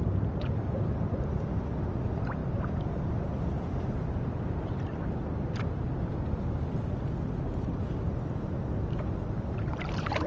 Foz do Sousa, Portugal Mapa Sonoro do rio Douro. Sousas estuary, Portugal. Douro River Sound Map
Foz do Sousa, Portugal